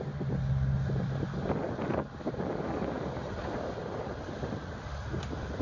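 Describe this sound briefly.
Diesel engine of a tracked crawler loader running and working under load, its pitch rising and falling as it pushes into a tree stump. Several sharp cracks and knocks sound over it.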